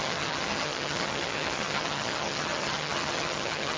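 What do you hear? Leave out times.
Small waterfall falling over rock in two streams, a steady rushing of water.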